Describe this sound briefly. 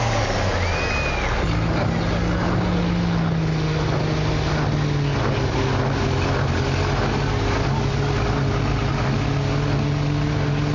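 A pulling truck's engine at full throttle under load, its note wavering.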